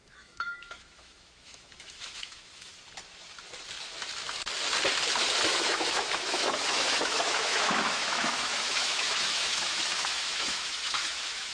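A tall tulip poplar falling, its crown crashing through the branches of neighbouring trees: a dense crackling and snapping of limbs and leaves that swells from about three and a half seconds in, is loudest a couple of seconds later, and slowly dies away.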